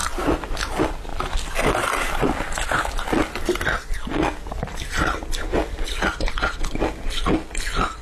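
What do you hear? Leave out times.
Shaved ice dusted with matcha powder being bitten and chewed, a dense, continuous run of crisp icy crunches.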